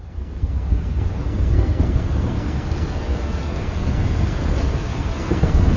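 Steady rain falling, with a low rumble of thunder underneath; it fades in just after the start.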